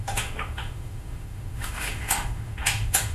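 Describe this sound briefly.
Handling noises from the bicycle's handlebar and its plastic wrapping as the bars are set straight: about half a dozen short clicks and rustles, irregularly spaced.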